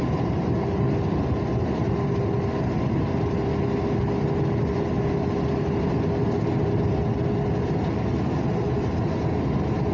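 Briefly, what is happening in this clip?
Steady running noise of a road vehicle cruising on a highway: engine and tyre noise on asphalt with a constant hum.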